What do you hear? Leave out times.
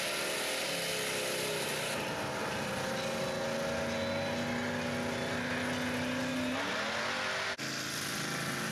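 Big-block V8 of a lifted Chevy mud truck running and revving as it drives through mud, its pitch rising and falling.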